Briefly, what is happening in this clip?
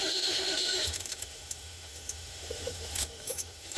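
A car's starter motor cranking the engine over without it catching, a sign the narrator puts down to a weakening battery.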